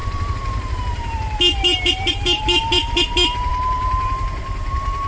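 Ambulance siren wailing, its pitch slowly falling and rising again. About one and a half seconds in, a rapid pulsing beep joins it for about two seconds, about four pulses a second, over a steady low engine rumble.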